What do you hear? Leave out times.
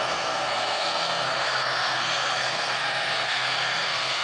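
ATR 72-500 turboprop airliner taxiing, its twin Pratt & Whitney PW127 turboprop engines and propellers giving a steady rushing drone.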